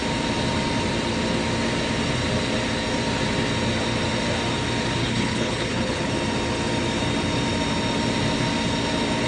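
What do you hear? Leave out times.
Ship's deck crane machinery running steadily while hoisting a heavy load: a constant mechanical drone with a steady whine over it.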